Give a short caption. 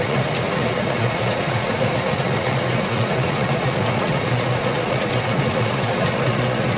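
Craftsman Atlas 10-inch metal lathe running and taking a light power-fed turning cut on a steel bar: a steady hum of motor and gearing with a faint steady tone. The carriage feed comes from a windshield wiper motor driving the lead screw.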